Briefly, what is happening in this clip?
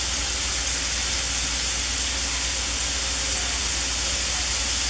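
Chopped onion and garlic sizzling steadily in olive oil in a frying pan as they are sautéed.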